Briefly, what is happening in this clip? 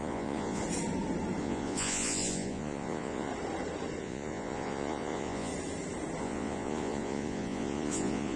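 Electric multiple unit (EMU) local train passing close by at speed: steady wheel-and-rail running noise, broken by several short sharp hissing bursts.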